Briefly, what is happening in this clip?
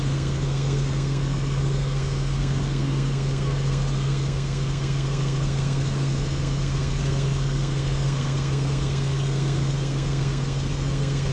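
Helicopter engine and rotors running, a loud, steady drone with a strong low hum.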